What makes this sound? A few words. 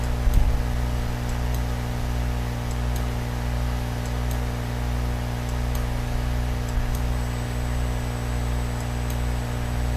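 hum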